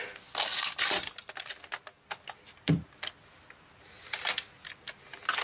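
Plastic clicks and clacks from a small Nerf blaster being handled and its parts worked by hand, in irregular clusters, with one duller thump about two and a half seconds in.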